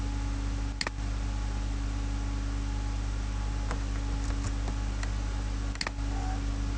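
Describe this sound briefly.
Computer keyboard typing.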